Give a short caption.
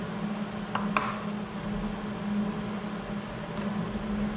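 Steady mechanical hum with a hiss, like a fan or machine running in a workshop.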